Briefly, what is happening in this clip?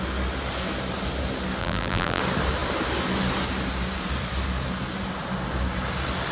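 Four-engine turboprop military transport of the C-130 Hercules type with engines and propellers running.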